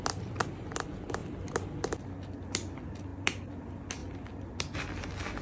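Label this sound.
hair lathering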